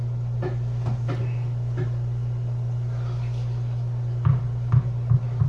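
A steady low hum with a few faint clicks, then a quick run of about six sharp knocks near the end.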